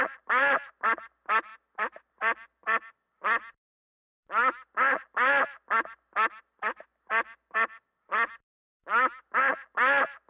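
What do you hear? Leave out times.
Duck quacking in repeated series of quick, loud quacks.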